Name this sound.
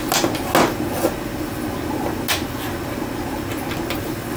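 plastic medical supplies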